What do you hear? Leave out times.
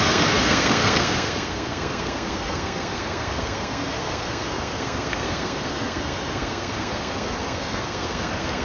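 Whitewater creek rushing over boulders in a cascade, a steady hiss of water.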